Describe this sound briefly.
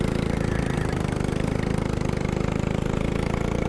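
Go-kart engine running steadily on track.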